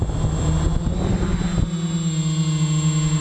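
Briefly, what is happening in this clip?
Electric motors and propellers of a 3DR quadcopter, heard from a camera on the craft itself: a loud, steady propeller hum.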